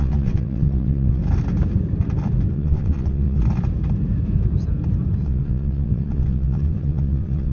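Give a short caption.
Jet airliner cabin noise on landing: a steady low rumble of engines and airflow as the plane comes in over the runway and rolls out.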